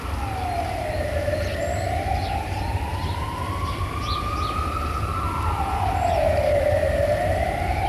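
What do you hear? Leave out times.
Wailing emergency-vehicle siren.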